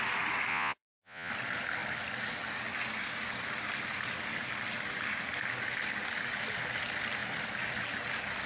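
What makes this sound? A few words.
flowing water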